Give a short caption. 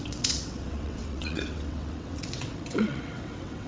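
Kitchen scissors snipping through snow crab leg shell: about half a dozen faint, separate snips and cracks.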